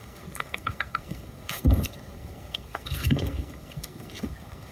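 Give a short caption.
Coton puppies' claws clicking and scrabbling in quick runs of ticks as they scramble about the pen, with a few thumps.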